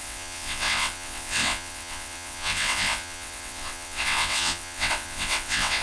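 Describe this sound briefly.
Typing on an Acorn Electron's keyboard: irregular runs of key clicks with short pauses between them, over a steady electrical hum.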